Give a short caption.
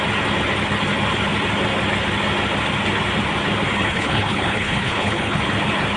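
Toyota forklift engine running under load, its pitch rising and falling as it lifts and carries a large log.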